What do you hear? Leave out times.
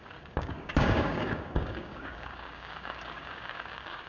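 Aerial fireworks shells bursting with sharp bangs, over a steady crackling from the many small effects between them.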